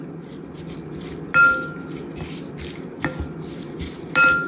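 Wooden spoon knocking against the side of a glass mixing bowl while mixing raw shrimp: two sharp clinks with a brief ring, about three seconds apart, and a few lighter taps between them.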